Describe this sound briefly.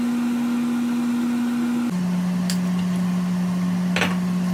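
Steady low electrical-sounding hum.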